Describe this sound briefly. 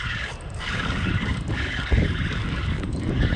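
Spinning reel being cranked to reel in a hooked bass, its gears whirring in spells.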